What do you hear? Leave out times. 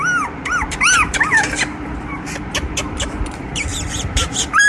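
Young puppies whimpering and yipping in short, high cries that rise and fall.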